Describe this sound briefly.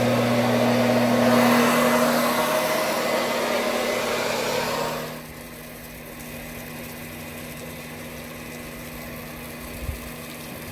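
Liberty Pumps model 331 electric transfer pump switched on, its motor running with a steady hum under the rush of water being pumped.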